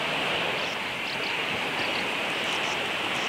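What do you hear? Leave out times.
Steady wash of sea surf, with faint short high chirps scattered over it.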